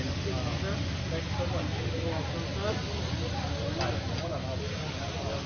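Food sizzling on a hibachi flat-top griddle over a steady low hum, with indistinct chatter and a sharp click about three and a half seconds in.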